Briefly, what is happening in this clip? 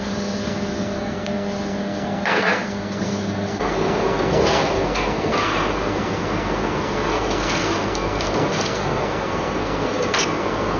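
Steady hum of commercial bakery ovens and their fans, broken by several short clatters of metal baking trays and racks being handled.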